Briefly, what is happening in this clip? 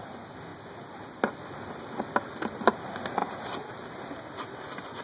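Knives and their hard sheaths being handled.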